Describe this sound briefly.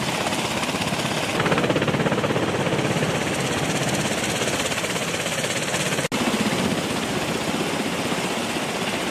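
CV-22 Osprey tiltrotor's engines and proprotors running at close range: a loud, steady, dense noise.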